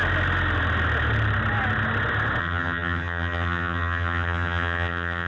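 Land Rover engine running loud and steady as the vehicle drives off-road, its low note stepping about a second in and again near the end.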